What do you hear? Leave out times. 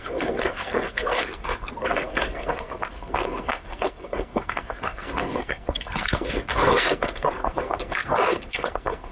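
Close-miked eating of crispy fried food: steady crackly crunching and chewing, with louder bites at intervals.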